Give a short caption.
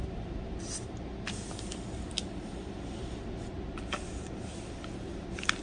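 Hand handling and brushing across thin Bible-paper pages: scattered soft rustles and clicks.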